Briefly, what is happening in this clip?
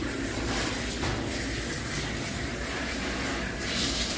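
Pull-down hand sprayer spraying water onto a small dog in a stainless steel grooming tub.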